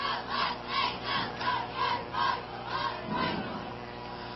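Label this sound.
crowd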